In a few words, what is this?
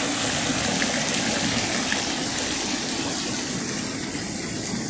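falling water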